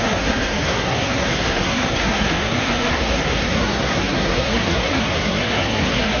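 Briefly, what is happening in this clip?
Steady rush of a fast-flowing stream pouring over a small waterfall and rapids.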